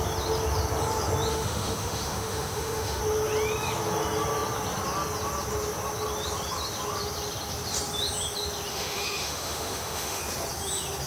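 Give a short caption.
Scattered short bird chirps and calls over a steady high insect drone and a low rumble.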